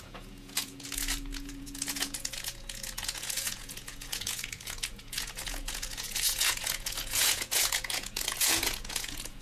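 A trading card pack's wrapper being torn open and crinkled by hand, a run of irregular crackling and tearing noises with the loudest crinkle near the end.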